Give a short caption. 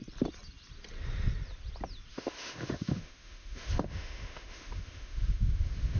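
Handling and movement noise outdoors: scattered sharp knocks and rustles over a low, uneven rumble like wind on the microphone, with a few faint high chirps of a small bird.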